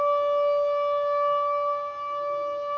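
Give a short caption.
A siren sounding loud and long.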